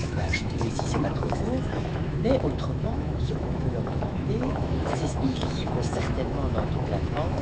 Brussels, Midi Station, on the way to Paris